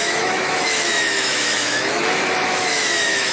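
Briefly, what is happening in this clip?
Coach drivetrain running under the floor, its engine revved up and down several times with a whine that rises and falls with the revs.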